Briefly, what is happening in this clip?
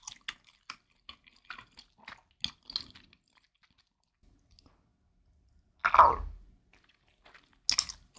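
Close-miked eating of spicy ramen noodles and sliced beef.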